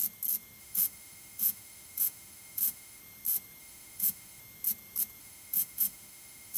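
MIG welder firing in short bursts, about fourteen brief zaps roughly half a second apart, laying spot welds on a classic Mini's steel inner wing repair panel.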